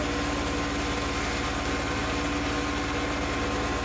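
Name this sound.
fire engine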